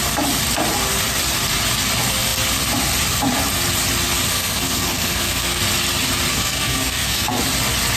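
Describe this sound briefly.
Swiss chard sizzling in olive oil in a frying pan, stirred with a wooden spoon: a steady sizzle with a few short knocks of the spoon against the pan.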